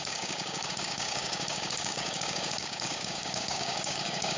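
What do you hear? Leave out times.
Eachine ET6 single-cylinder hit-and-miss model engine running on its flying ball governor: a rapid mechanical clatter broken by sharp firing pops at uneven intervals. The uneven firing comes from the governor holding the exhaust valve open to skip firing strokes and keep speed within a narrow range.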